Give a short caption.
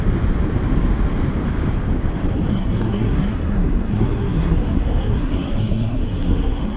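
Wind from a paraglider's flight rushing over an action camera's microphone.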